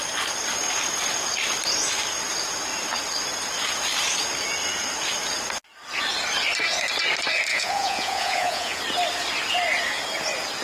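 Morning outdoor ambience of birds chirping and calling over a steady high insect drone. The sound cuts out briefly about halfway, after which the bird calls are busier, with a repeated lower whistled call.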